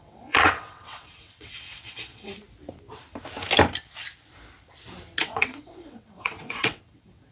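Hand tools and small parts being picked up and set down on a hard workbench: a few separate sharp clicks and knocks, the loudest about half a second in and another about three and a half seconds in, with light rustling of handling between.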